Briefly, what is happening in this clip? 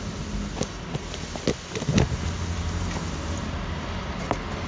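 Scattered sharp clicks and crunches of gravel under feet and paws, with handling knocks as the phone is propped up, over a steady low rumble.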